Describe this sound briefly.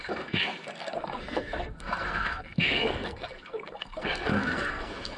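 Water slapping against a small metal boat's hull, with irregular knocks and clicks as it rocks on the swell.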